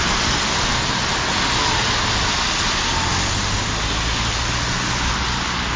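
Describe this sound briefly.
Road traffic on a wet city street: buses and cars running past with a steady hiss of tyres on the wet road and a low engine rumble that swells and fades as vehicles go by.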